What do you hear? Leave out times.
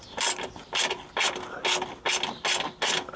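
Ratchet wrench with a long Torx extension clicking as it loosens a screw of the plastic engine undertray.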